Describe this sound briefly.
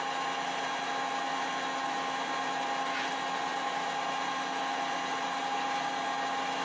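Colchester Bantam metal lathe starting up.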